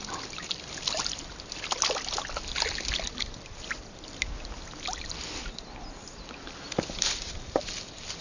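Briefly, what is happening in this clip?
Water trickling and dripping from a mesh keepnet as it is lifted out of the lake and handled, with scattered small clicks and rustles of the net.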